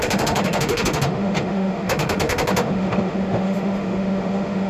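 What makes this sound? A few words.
power tool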